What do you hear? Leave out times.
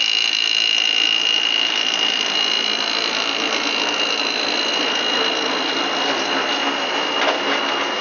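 Railway turntable turning with a steam locomotive on it: a steady grinding rumble from the bridge wheels and drive.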